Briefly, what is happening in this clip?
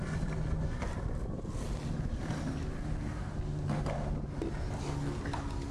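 Skateboard wheels rolling on concrete, with wind rumbling on the camera microphone and a couple of short knocks.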